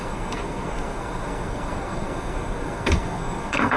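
Plastic retaining tabs of a Compaq CQ62 laptop palm rest clicking loose as it is pried off. There are a couple of faint clicks at first, then a sharp snap about two and a half seconds in and a quick cluster of clicks a moment later.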